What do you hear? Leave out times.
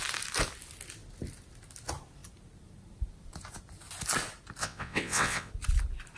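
Foam clay and foam-bead slime being pulled apart and squeezed by hand.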